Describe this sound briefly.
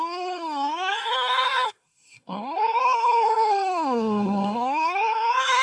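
Tomcat's mating call: two long, drawn-out yowls.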